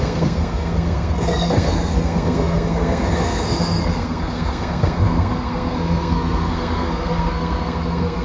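Chiltern Railways Class 168 diesel multiple unit running with its underfloor diesel engines making a steady drone.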